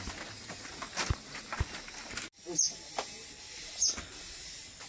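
Bare feet on a bamboo slat floor: scattered light knocks and creaks, then three sharper cracks about a second and a half apart in the second half.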